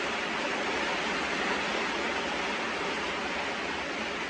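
Steady rain falling, an even continuous hiss.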